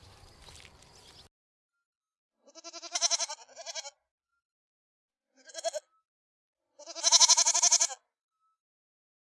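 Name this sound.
goat, turkey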